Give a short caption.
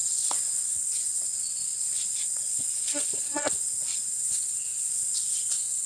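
Steady high-pitched insect chorus droning without a break.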